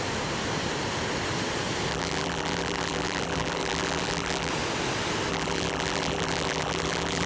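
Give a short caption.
Whitewater rushing through a concrete canoe slalom channel: a steady, unbroken rushing of rapids.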